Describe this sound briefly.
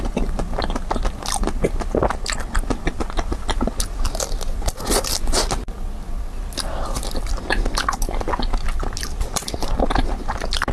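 A person biting into and chewing ice cream bars close to the microphone: many small sharp mouth clicks, with a few louder bites scattered through.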